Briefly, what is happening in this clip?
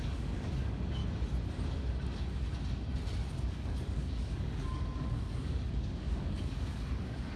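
Freight train of boxcars and tank cars rolling past, a steady low rumble of steel wheels on the rails with occasional sharp clicks from the wheels and rail joints.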